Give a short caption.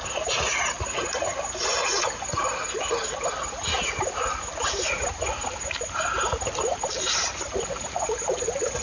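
Close mouth sounds of someone eating grilled fish: chewing and lip smacking, with small clicks as fingers pick the flesh off the fish. A steady high-pitched whine runs underneath.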